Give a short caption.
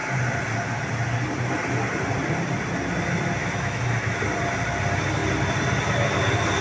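Steady rumble and hiss of a running machine.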